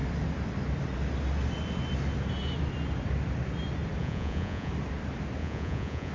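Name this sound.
road traffic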